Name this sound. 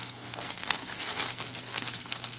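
plastic bag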